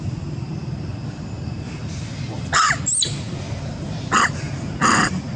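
A crow cawing: three short, harsh caws in the second half, each under half a second, over a steady low outdoor background.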